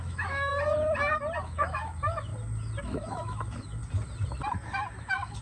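Poultry, chickens and turkeys, clucking and calling: a steady run of short, overlapping calls throughout.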